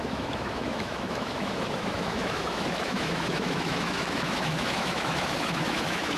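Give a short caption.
Water of a small rocky stream running steadily and spilling over rocks.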